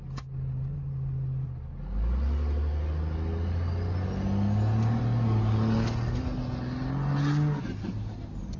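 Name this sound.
diesel turbocharger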